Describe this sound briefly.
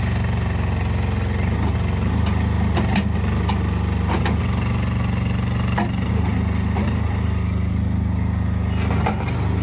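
Worky Quad WX15 skid steer loader's small engine running steadily under load, with scattered clanks and knocks from the working machine.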